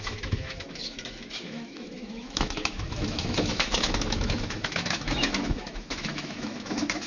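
Young Teddy Ferozpuri pigeons cooing in a loft, with a flurry of wing flaps that becomes louder and busier about two and a half seconds in.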